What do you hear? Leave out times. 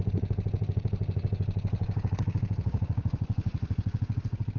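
Dirt-bike engines.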